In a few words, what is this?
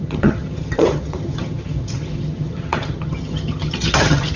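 kitchen utensils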